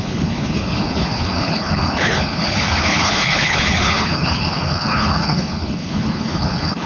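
A cast with a baitcasting rod and reel: a sharp swish about two seconds in, then a high, even whir of the spool paying out line for about two seconds, with a click partway through. Under it are a steady low rumble and a steady high drone of insects.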